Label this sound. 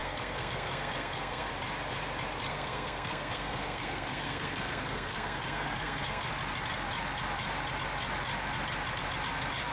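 car engine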